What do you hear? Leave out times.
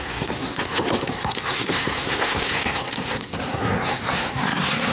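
A cardboard box and its packing being pulled open by hand.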